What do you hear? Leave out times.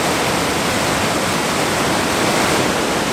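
Waterfall and whitewater rapids rushing over rock.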